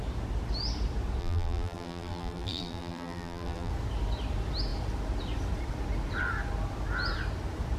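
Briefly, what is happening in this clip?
Bird calls.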